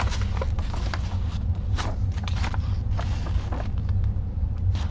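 Paper and cloth being handled: scattered short rustles and crinkles as a printed cross-stitch fabric and its paper instruction sheet are unfolded, over a steady low hum.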